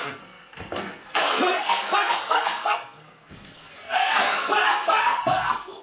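A person coughing hard in three long fits, with shorter coughs between them.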